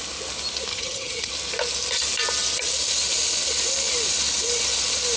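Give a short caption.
Onion, tomato, garlic and ginger frying in hot oil in a cast-iron Dutch oven over a wood fire.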